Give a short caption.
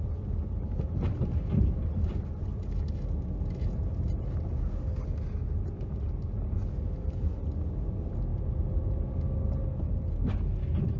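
Steady low engine and tyre rumble inside a car's cabin as it drives on a snow-covered road.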